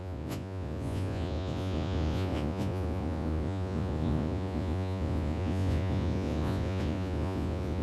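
Steady low rumble of road traffic, with a few faint clicks.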